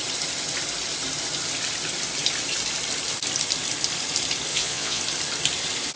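Shower running: a steady spray of water pouring and splashing.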